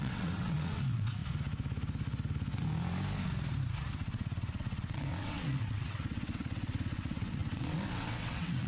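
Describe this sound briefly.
Off-road dirt bike engine being ridden over rough trail, its revs rising and falling again and again as the throttle is worked.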